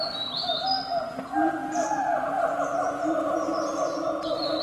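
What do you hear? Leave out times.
Forest birds singing.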